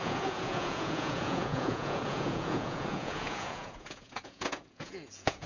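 Loud, steady cabin noise inside a light twin-engine propeller aircraft rolling on the runway, with a faint tone slowly falling in pitch; the near propeller is stopped. About three seconds in, the noise drops away and gives way to clicks and knocks from the camera being handled.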